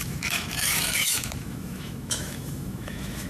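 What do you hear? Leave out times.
Ring-pull lid of a Spam can being peeled open.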